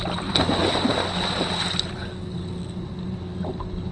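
A hooked bass thrashing and splashing at the water's surface beside the boat for about two seconds. A steady low hum runs underneath.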